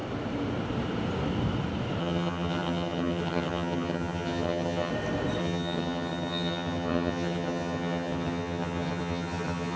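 Electric train running on the rails: a steady rumble, with thin high-pitched whines coming in around the middle of the sound and fading out a few seconds later.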